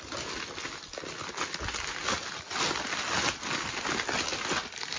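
Thin plastic mailing bag crinkling and rustling in an irregular, continuous run as it is torn open by hand and a packaged duvet cover set and a paper sheet are pulled out of it.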